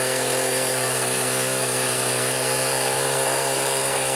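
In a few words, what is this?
chainsaw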